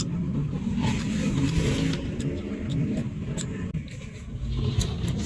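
Crunchy chewing of raw green mango close to the microphone, in irregular spells of crisp crunching and clicks, over a steady low rumble.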